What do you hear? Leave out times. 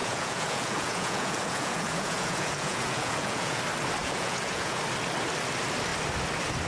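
Floodwater running fast over the road edge and through the grass, a steady rush of water.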